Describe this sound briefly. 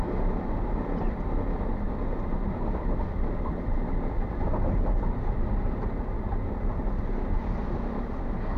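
Engine and road noise heard from inside a moving vehicle's cab: a steady low rumble with a constant hiss of tyres on wet road.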